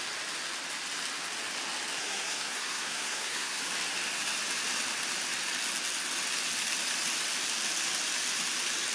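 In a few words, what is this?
model train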